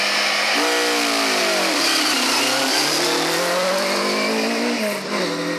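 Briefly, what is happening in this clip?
Classic Mini rally car launching from a stage start. Its engine is held at steady revs.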